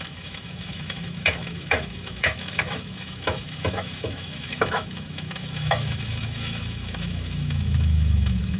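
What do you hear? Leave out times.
Metal spatula scraping and tapping against a nonstick frying pan as garlic and onion sauté in oil with a faint sizzle.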